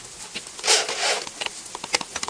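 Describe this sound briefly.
Handling noise as an energy meter is screwed down onto a wooden board.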